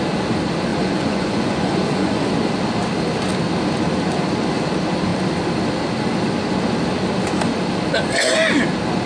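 Steady hum of cabin noise inside an airliner waiting on the ground, with a passenger's short loud cough about eight seconds in.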